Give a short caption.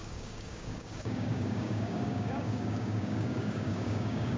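Steady rain and wet city-street noise, an even hiss.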